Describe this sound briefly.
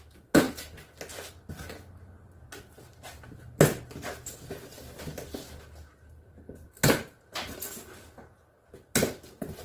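A large cardboard shipping box being unpacked by hand: irregular sharp snaps, crackles and rustles as its plastic strapping is worked off, the cardboard flaps are bent and torn open, and bubble wrap crinkles.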